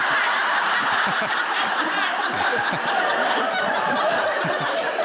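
Large audience laughing steadily together.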